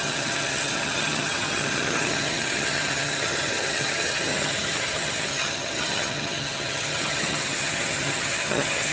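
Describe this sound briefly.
A motor-driven pressure sprayer's pump running steadily, with the hiss of spray from the wand.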